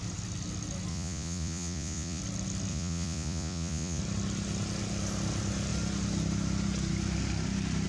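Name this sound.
vehicle engine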